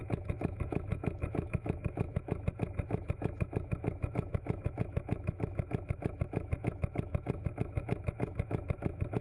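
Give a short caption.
A motor running steadily, heard through water, with a fast, even pulse that does not change.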